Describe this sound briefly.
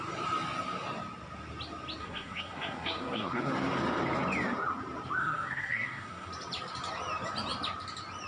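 Caged murai Borneo (white-rumped shamas) singing.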